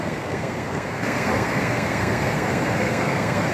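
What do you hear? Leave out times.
Fast rocky mountain stream rushing over boulders in white-water rapids, a steady loud rush of water.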